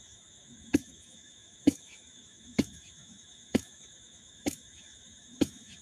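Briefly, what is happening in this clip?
Steady high-pitched chirring of crickets.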